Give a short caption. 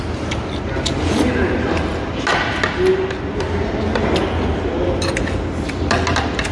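Metal spoon and chopsticks clinking against a soup bowl and meal tray during eating: a handful of sharp clinks.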